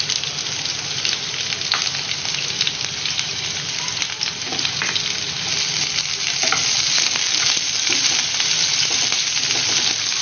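Sliced onions sizzling in hot oil in a non-stick frying pan, stirred with a wooden spatula that clicks and scrapes against the pan. The sizzle gets louder about halfway through.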